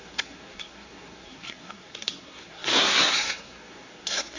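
Biting into and chewing a hand-held bread sandwich topped with egg, bacon and onions: small mouth clicks and crunches, with a loud crunching bite about three seconds in and another shorter one near the end.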